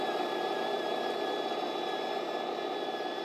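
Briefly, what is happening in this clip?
Radio-controlled MAZ-537 model heavy truck driving slowly on gravel with a loaded trailer. It makes a steady engine-like running sound with a thin, slightly wavering high whine from the drive, easing off gradually as it moves away.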